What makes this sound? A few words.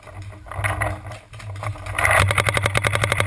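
paintball marker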